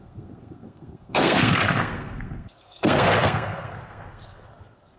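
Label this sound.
gunshot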